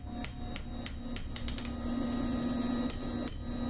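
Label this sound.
hammer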